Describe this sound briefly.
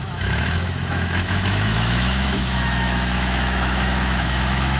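Al-Ghazi tractor's diesel engine working hard to pull an overloaded sugarcane trolley.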